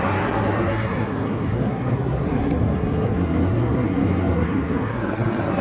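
Road traffic on a busy multi-lane city road: a steady rush of cars and their tyres passing. One car goes by near the start, and a low engine hum swells in the middle.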